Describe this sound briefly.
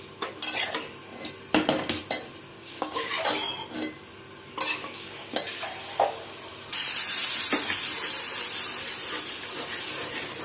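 A spoon scraping and clinking against a metal pan in quick irregular strokes as okra, yogurt and spices are stirred together.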